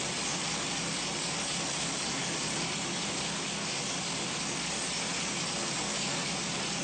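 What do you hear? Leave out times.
Small-block Chevrolet 427 V8 race engine idling steadily on an engine dyno, its pitch holding even with no revving.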